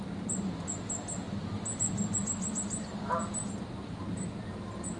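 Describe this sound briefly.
Small songbirds giving high, thin squeaky calls.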